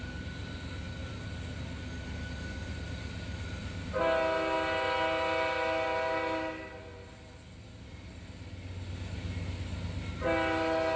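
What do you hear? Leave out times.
Norfolk Southern freight locomotive's multi-chime air horn sounding four blasts, long, long, short, long: the standard grade-crossing signal.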